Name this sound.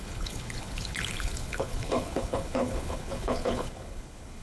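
pouring water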